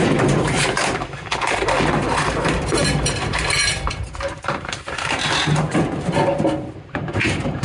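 Light, irregular clinks and rattles of dried black soldier fly larvae being shaken into a small stainless steel bowl.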